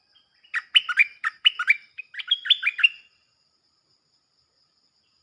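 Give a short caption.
Stripe-throated bulbuls singing in four short bursts of quick, rising and falling warbled notes, with pauses between them. A faint, steady, high-pitched drone runs underneath.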